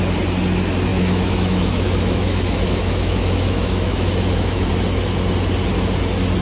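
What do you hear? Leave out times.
HELIDA 15ST combined seed cleaner running while processing wheat: a steady, loud electric hum from its vibrating screen motors over an even rushing noise, with a higher hum that pulses on and off.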